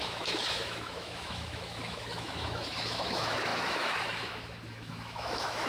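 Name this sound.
waves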